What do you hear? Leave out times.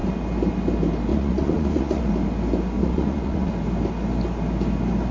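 Steady low rumble and hum of a running household cooling appliance, with a few faint clicks of small plastic pieces being handled.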